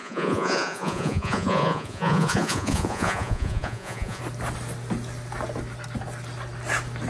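Young dogs panting and scuffling as they tug at a plush toy, with sharp clicks and knocks from paws and the toy. A low steady hum comes in about three and a half seconds in.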